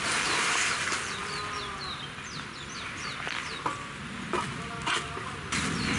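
A few sharp metallic knocks as the steel poles of a hammock stand are handled and fitted together, the loudest about four and a half seconds in. Faint birdsong of short downward-sliding chirps runs behind it.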